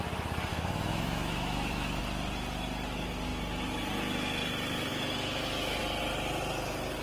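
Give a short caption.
Small engine running steadily, with a noisier rattle higher up that swells and fades.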